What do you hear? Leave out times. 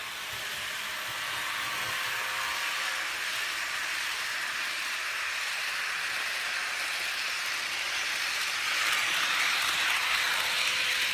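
HO-scale model freight train, a Roco SNCF BB 15000 electric locomotive pulling Lima four-axle wagons, running on the layout's track: a steady rattle of wheels on rail with a faint motor hum.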